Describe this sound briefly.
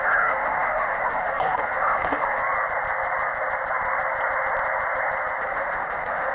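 Amateur radio receiver audio in upper-sideband mode on the 20-metre band: steady hiss through a narrow voice filter.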